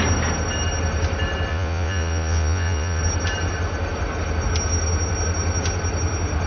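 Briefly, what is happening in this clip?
Cable train of reel flatcars and a caboose rolling slowly along the track.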